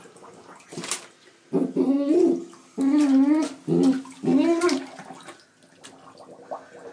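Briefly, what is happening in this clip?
Dachshund growling and grumbling in short bursts while pawing at a bathtub drain stopper, with claws clicking and scraping on the tub.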